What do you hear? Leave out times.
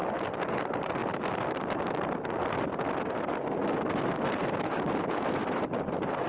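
Steady wind noise buffeting the microphone over the even running of a boat's engine.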